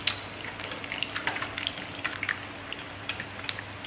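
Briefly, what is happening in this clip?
An egg frying in hot oil in a small non-stick pan.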